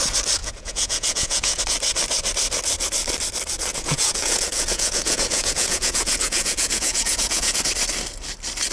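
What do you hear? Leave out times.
Kitchen knife sawing back and forth through charred, stiffened aluminium-foil wrapping around a roasted chicken: a dense, rasping scrape of rapid strokes.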